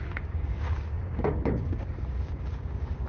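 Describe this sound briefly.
Footsteps on gravel, a few scattered steps, over a steady low rumble.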